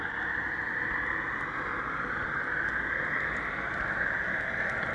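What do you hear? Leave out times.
Underwater ambience picked up by the camera.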